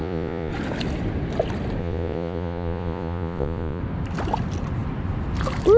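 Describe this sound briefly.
A hooked smallmouth bass splashing and thrashing in shallow water as it is landed, over a steady rush of water noise.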